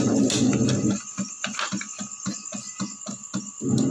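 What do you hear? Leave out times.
Brother DCP-T710W ink-tank inkjet printer taking in a single sheet and printing.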